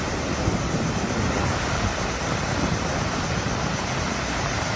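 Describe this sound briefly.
Sea surf breaking and washing up a sandy beach, swelling and easing as each wave comes in, with wind buffeting the microphone.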